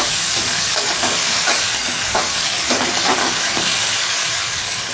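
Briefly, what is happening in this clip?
Onion-tomato masala sizzling in a kadhai. A spatula stirs and scrapes it against the pan with many small clicks and knocks.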